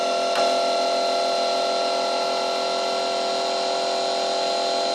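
Zmorph 2.0 S 3D printer running with a steady whine made of several fixed tones, the hum of its motors and fans, with a single sharp click about half a second in.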